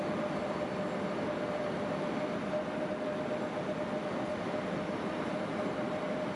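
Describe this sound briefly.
Stationary electric trains running their cooling blowers, a steady loud hum.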